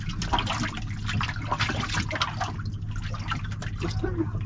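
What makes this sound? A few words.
pouring water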